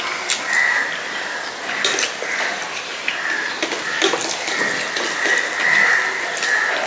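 Close-miked eating sounds: fingers mixing rice with cooked leafy greens on a steel plate and chewing, with a few sharp clicks now and then.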